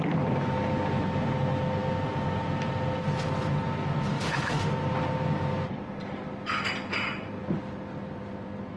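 Kitchen noise at a wok station: a steady roar from the gas wok burner and range, with a couple of sharp metal clinks, drops off about five and a half seconds in. A short clatter of pots and dishes follows.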